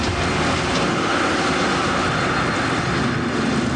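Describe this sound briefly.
Storm noise: a steady rush of wind and rain with gusts swelling and fading.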